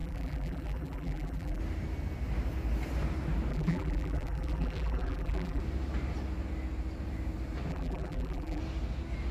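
Steady low rumble of outdoor background noise with a faint constant hum, swelling slightly in the middle.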